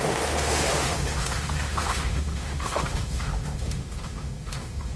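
Water splashing and sloshing as a mesh fish trap net is handled in shallow water at the bank. The splashing is loudest in the first second or so, with a sharp splash about three seconds in and smaller irregular splashes in between.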